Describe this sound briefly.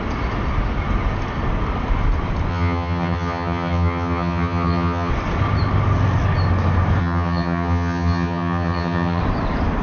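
2005 BMW 745Li's 4.4-litre V8 on the move: steady engine and road noise with a low rumble.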